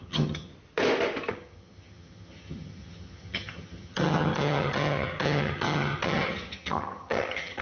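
A wooden mallet striking a chisel into the timber of a wooden boat's stern post, chopping out wood. A few blows, a pause of about three seconds with a couple of light taps, then a steady run of blows about three a second.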